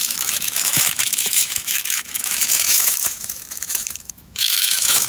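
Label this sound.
rustling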